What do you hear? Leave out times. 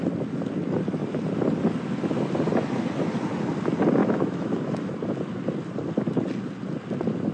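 Wind rumbling on a phone microphone carried on a moving bicycle, mixed with street traffic noise.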